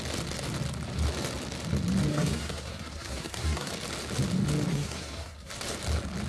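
Heavy rain pelting a car's roof and windshield, heard from inside the moving car. Under it, a low rumble from the car swells every two to three seconds.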